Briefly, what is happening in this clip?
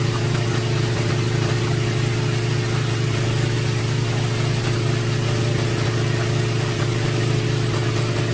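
Small engine-driven water pump running steadily at an even pitch.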